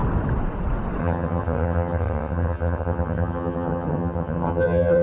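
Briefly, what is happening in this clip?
Steady rushing of fast river water around a paddled boat, with wind buffeting the microphone.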